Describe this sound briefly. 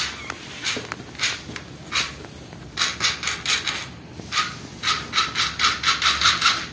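Small DC gear motors of a two-wheel robot car, driven by PWM, whining as the car runs.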